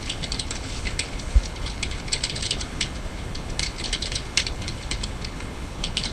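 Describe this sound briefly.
Typing on a computer keyboard: irregular runs of key clicks.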